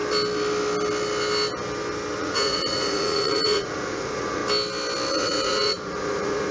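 Surface grinder running with a steady hum from the wheel, and a high grinding sound each time the table carries the cast-iron camelback straight edge under the wheel. There are four passes about two seconds apart, each over a second long, as a light dry cut of about a thousandth of an inch is skimmed off the top face.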